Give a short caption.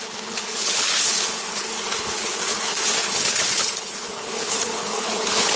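Flies buzzing steadily, the buzz swelling louder and fading again several times.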